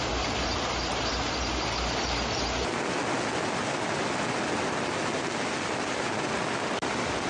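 Steady rushing water noise of stormy weather, with a low rumble under it that drops out about two and a half seconds in, after which the rush sounds brighter.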